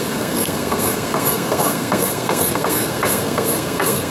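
Colored pencil scratching on paper, shading back and forth in short strokes, about two or three a second.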